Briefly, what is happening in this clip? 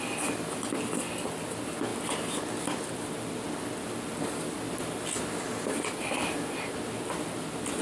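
Puzzle pieces tapping and knocking against an inset puzzle board as a toddler handles and fits them in, a dozen or so short, irregular clicks.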